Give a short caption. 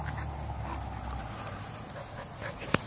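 Goldendoodle puppies panting faintly.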